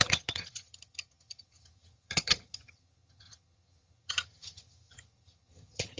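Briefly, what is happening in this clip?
Scattered clinks and knocks of tools and copper fittings being handled.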